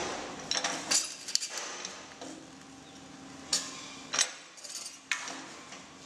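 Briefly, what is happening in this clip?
Steel plate being trimmed into a circle on a metal shearing machine.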